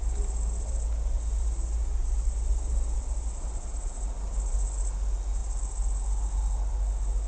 amb forest night
Ambience of a forest in the village Pontoiraklia, Kilkis in Greece, recorded during a summer night.
ambience, atmo, atmos, atmosphere, background, background-sound, field-recording, forest, moon, night, outdoor, soundscape